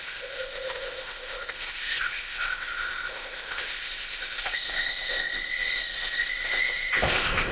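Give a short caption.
Angle grinder spinning a brass wire wheel against a log of African blackwood, brushing off loose bark and dirt.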